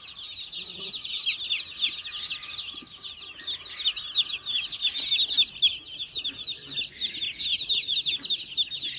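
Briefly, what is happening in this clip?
A crowded brooder of chicks, including black Kadaknath chicks, cheeping continuously: a dense chorus of short, high, falling peeps.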